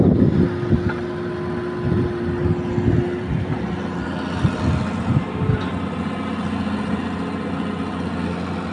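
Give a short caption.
Hitachi Zaxis 210 hydraulic excavator's diesel engine running steadily as the machine works its bucket in a pile of black soil.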